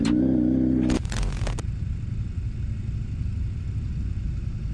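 Motorcycle engine running under way with a steady hum that rises slightly. About a second in it breaks off into a brief burst of hiss, and then comes a low steady rumble of a motorcycle idling in traffic.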